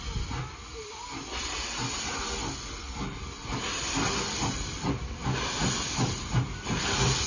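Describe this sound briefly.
Steam tank locomotive pulling a train away from a standstill: hissing steam.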